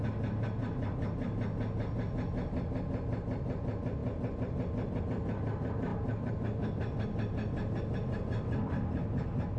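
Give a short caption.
Cat 335 Next Gen excavator's C7.1 diesel running steadily under work, with a fast, even pulsing throughout.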